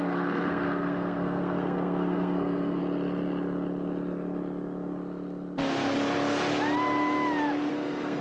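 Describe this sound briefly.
Speedboat engine running steadily at high speed.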